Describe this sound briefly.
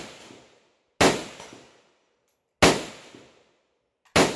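An SKS semi-automatic rifle (7.62×39mm) handled with metallic clicks and clacks.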